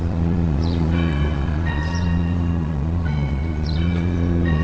Rue des Sources, Cilaos, Réunion - 20141120 0751 carillon-de-CILAOS audio
Pour illustrer le drame qu'est le tourisme par hélicoptère à CILAOS, l'un des aspect les plus indésirable du tourisme à la Réunion.
20 November 2014, 07:51